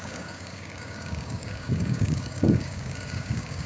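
Wind rumbling on the microphone while riding a bicycle along a road, with a few stronger gusts about halfway through.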